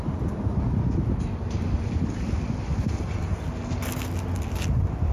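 Wind buffeting an outdoor microphone: a steady low rumble, with a few short rustles about three and a half to four and a half seconds in.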